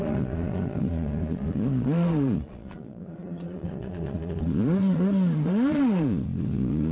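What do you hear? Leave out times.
Legend car's Yamaha motorcycle engine heard from inside the car while racing on dirt.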